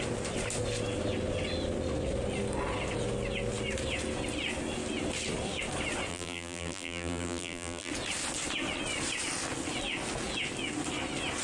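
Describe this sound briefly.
Small birds chirping rapidly in the background, over scattered clicks and scuffs.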